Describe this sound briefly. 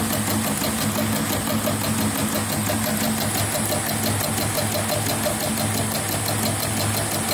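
CNY E900 portable embroidery machine stitching a test design, its needle bar and embroidery frame working at a fast, even rhythm. It is a test run after repairing a machine that was completely unresponsive and had a stiff Y-axis frame movement.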